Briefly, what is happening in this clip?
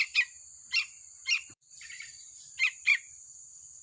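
Juvenile yellow-vented bulbul (trucukan) chirping.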